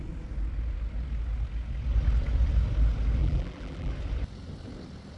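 Wind buffeting the microphone in a deep, uneven rumble, louder in the middle and easing off near the end, over the hiss of water running down a small stepped cascade.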